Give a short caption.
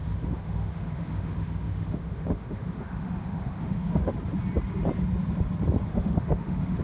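Engine of a mid-1950s Ford Fairlane running steadily at low speed as the car rolls slowly by. A few short knocks sound over it.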